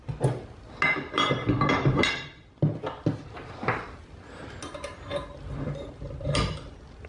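Steel hitch pins being pushed through a heavy steel adjustable drop hitch and wire R-clips fitted onto them: a series of metallic clinks and knocks, several close together in the first two seconds or so, a few single louder ones later, and lighter quick clicks near the end.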